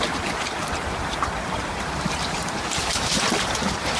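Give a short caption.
Dogs wading in a shallow, partly frozen creek: scattered light splashes of water around their legs and muzzles over a steady low hiss.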